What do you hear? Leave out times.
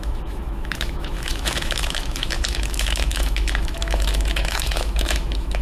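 Plastic packaging crinkling as it is handled, in many quick irregular crackles.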